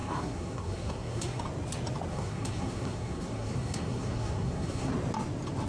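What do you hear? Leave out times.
Handling noise from reassembling a steel air hose reel.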